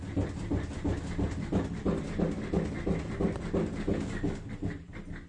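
Panasonic NA-F65G7 top-loading washing machine running with a low, rhythmic pulsing mechanical noise, a few pulses a second, easing slightly near the end: the abnormal noise that marks a fault in the machine.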